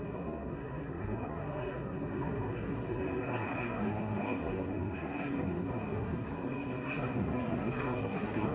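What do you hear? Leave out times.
Boeing 767-300 airliner's twin turbofan engines at takeoff climb power, passing overhead: a steady, heavy jet noise that grows louder, with a rough crackle and a high whine that slowly slides down in pitch.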